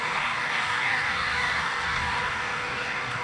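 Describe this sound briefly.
HO scale ES44AC model diesel locomotives running, their onboard speakers playing a steady engine sound over the running noise.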